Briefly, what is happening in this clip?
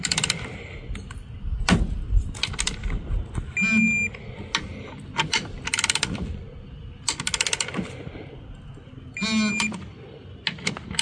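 Torque wrench ratcheting bolts down on a Humvee water pump.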